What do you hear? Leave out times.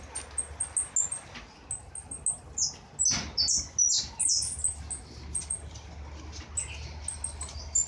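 A small caged songbird singing in repeated phrases of high, quick chirps and trills.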